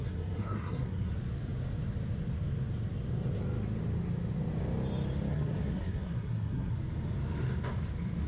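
Steady low rumble of passing street traffic and engines.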